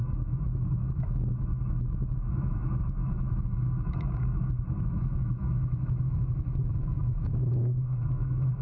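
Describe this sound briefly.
Steady wind rush and road rumble picked up by an action camera mounted at the handlebars of a road bike riding at about 25 mph, with a few faint knocks.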